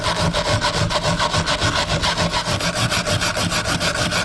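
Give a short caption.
Hand wire brush scrubbing rust off a rusty switchblade blade and liner plate on a wooden board, in fast back-and-forth strokes.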